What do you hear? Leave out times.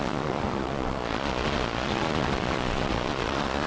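Ocean surf breaking and foamy wash running up and back over the sand, with wind buffeting the microphone.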